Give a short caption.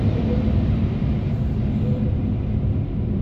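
Cabin noise of an Embraer E190 on the taxiway: a steady low rumble from its GE CF34 turbofans.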